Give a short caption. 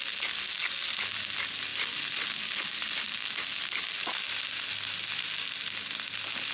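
Broccoli and carrots frying in a cast-iron skillet over a campfire, with chicken on the grill grate: a steady sizzle throughout.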